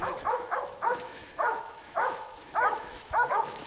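Cur dogs baying: steady, rhythmic bay barking, about three barks a second and often in pairs, the sound of dogs holding cornered game at bay.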